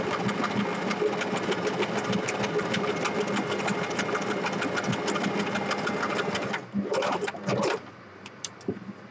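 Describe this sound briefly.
Domestic electric sewing machine stitching around the edge of a paper bookmark, a fast, even run of needle clicks over the motor's hum.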